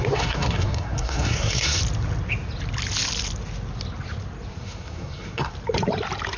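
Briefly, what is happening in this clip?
Water poured from a plastic bottle trickling and splashing onto dry soil around a seedling's base, in several separate pours.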